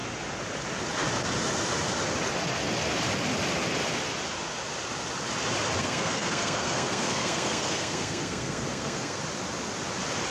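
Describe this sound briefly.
Sea surf breaking and washing up a sandy beach.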